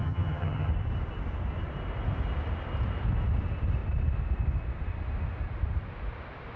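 Jet airliner engines passing: a heavy low rumble with a faint high whine that slowly falls in pitch.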